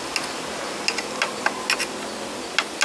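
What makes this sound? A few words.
clicks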